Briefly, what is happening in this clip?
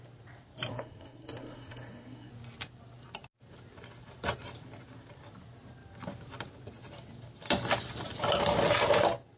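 Hands handling wires and transformers on a metal chassis plate: scattered clicks, knocks, clinks and rustling.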